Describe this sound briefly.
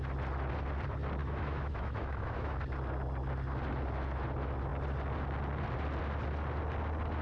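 Suzuki Hayabusa's inline-four engine running steadily while riding at road speed, under heavy wind rushing over the microphone.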